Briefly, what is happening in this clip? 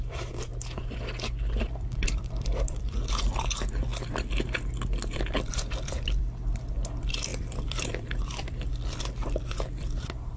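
Close-miked eating: black spicy instant noodles being sucked up and chewed.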